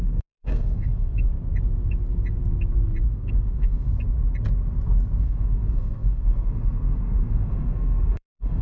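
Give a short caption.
Steady low road and engine rumble heard from inside a moving car.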